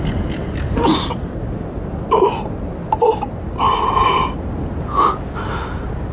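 A man's short gasps and strained grunts, a few separate sharp breaths a second or so apart, with one longer breathy rush near the middle, over a low steady background noise.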